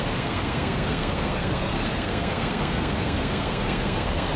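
Steady background hiss with a short, thin, very high whistle that falls slightly in pitch, heard about two seconds in and again near the end.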